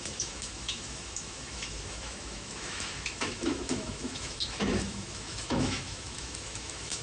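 Cumin and mustard seeds heating in a little oil in an aluminium pot: a faint sizzle with scattered pops as the mustard seeds begin to crackle, the two loudest pops about five and six seconds in.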